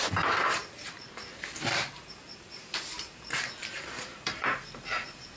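Kitchen dishes and utensils being handled around a pot on the stove: a few brief clatters and scrapes, the longest just after the start and another about two seconds in, with fainter knocks after.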